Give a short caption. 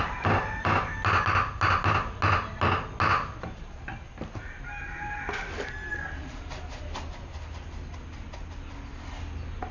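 Steel meat cleaver chopping cooked meat on a thick wooden chopping block.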